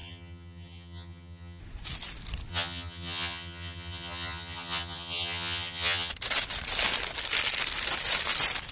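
Clear plastic packaging bag crinkling and crackling as hands handle it and pull it open to take out a fabric hanging storage pocket. The crinkling is sparse at first and grows busy from about one and a half seconds in.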